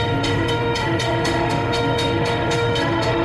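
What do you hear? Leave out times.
Approaching diesel freight locomotive, led by GE B40-8W BNSF 530, with its engine rumbling. Its horn sounds the grade-crossing signal of two long blasts, a short one and a final long one.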